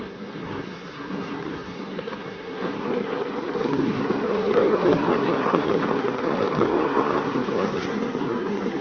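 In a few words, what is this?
car engine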